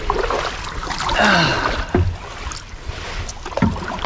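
Kayak paddling: the paddle blades splash in the river water, with a few short knocks, over a steady low rumble on the action-camera microphone.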